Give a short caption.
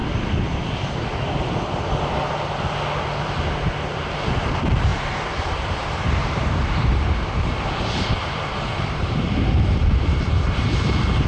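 Jet airliner engines running at close range.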